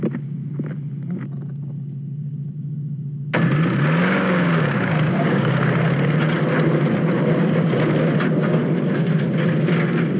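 Old open-top jeep's engine idling, then abruptly much louder about three and a half seconds in as it revs, the pitch rising and falling before it settles into steady running.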